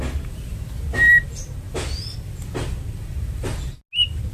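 White-rumped shama giving a few short, separate whistled notes, the loudest a steady clear whistle a little over a second in, over a low steady rumble.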